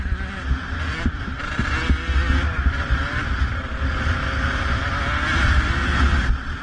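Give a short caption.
KTM dirt bike engine racing on a dirt track, its revs rising and dropping again and again as the rider accelerates, shifts and backs off. Heavy wind rumble on the bike-mounted camera's microphone runs underneath, with a few sharp knocks from bumps.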